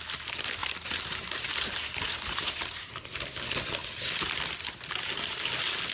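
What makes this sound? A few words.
newspaper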